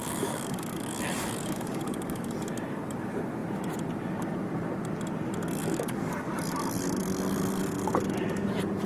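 Fishing reel cranked in runs of quick light clicks while reeling against a hooked tarpon, over a steady hiss.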